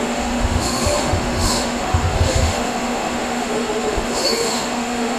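Kitten mewing in short, high calls, four times in the space of a few seconds, over a steady background hum.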